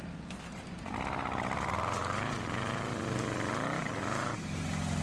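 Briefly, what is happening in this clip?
Engine of a Volkswagen Beetle Baja Bug revving hard as it is driven over rough ground.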